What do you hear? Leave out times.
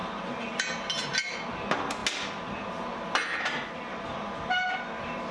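Short pieces of square steel tubing set down and knocked against a steel fixture table: irregular sharp metal clanks and clinks, each with a short ring, over a steady machine hum.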